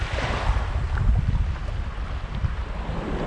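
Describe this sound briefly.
Wind buffeting the microphone over small waves washing on a sandy shore.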